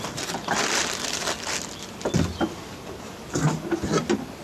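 Plastic bag crinkling and rustling as flour is handled over a stainless steel mixing bowl. There is one sharp knock a little over two seconds in and a few lighter clicks later.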